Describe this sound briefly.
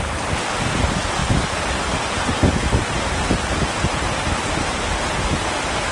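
Heavy rain falling on a tent: a steady, even hiss with uneven low rumbles running underneath.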